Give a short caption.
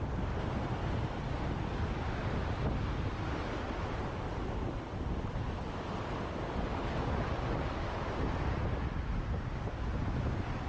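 Steady wind buffeting the microphone, mixed with the wash of sea waves.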